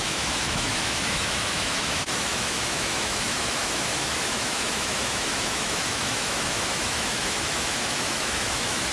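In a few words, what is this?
stream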